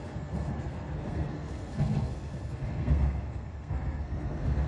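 Hanshin 8000-series electric train running at speed through an underground station and into a tunnel, heard from inside the front car: a continuous low rumble of wheels on rail and running gear, a little louder about three seconds in.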